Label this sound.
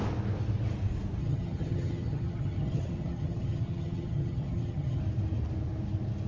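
rumble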